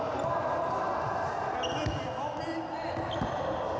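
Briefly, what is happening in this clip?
Basketballs bouncing on a hardwood gym floor, with indistinct voices and court noise echoing in a large hall.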